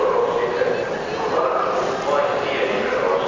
Aleksis Kiven katu, Helsinki, Suomi - Flea market ambient
Flea market Valtteri. Flea market ambient soundscape at Vallila storehouses.
Helsinki, Finland